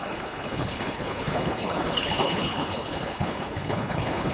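Futsal play echoing in a large sports hall: shoes squeaking now and then on the court and a few light ball knocks over a steady hall din.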